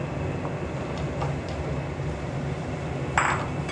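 Crumbled paneer being tipped from a bowl into a frying pan and stirred into the masala with a wooden spatula, over a steady low kitchen hum: a few faint taps, then a brief scrape about three and a half seconds in and a click just after.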